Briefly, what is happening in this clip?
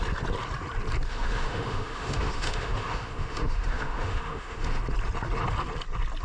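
Wind buffeting the microphone over water sloshing against the hull of a small outrigger boat, with scattered knocks.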